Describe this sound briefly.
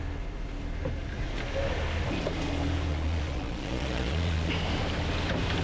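Water rushing past the hull of a sailboat under way offshore, with wind on the microphone and a steady low hum underneath. A few small knocks of gear being handled come through.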